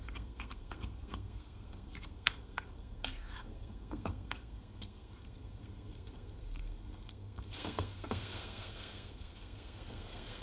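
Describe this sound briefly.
Plastic spatula stirring and scraping cubed kalot cheese and butter as they melt in a nonstick frying pan for mıhlama, with scattered light clicks of the spatula on the pan and a soft sizzle at times.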